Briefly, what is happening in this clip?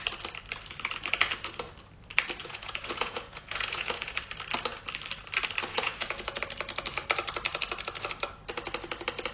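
Fast typing on a Krom Kernel TKL mechanical keyboard with Gateron Red linear switches and ABS keycaps: a rapid, continuous stream of key clacks.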